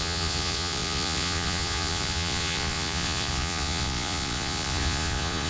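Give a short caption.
Parrot Bebop 2 quadcopter flying low, its propellers giving a steady hum of several held tones over a rushing noise.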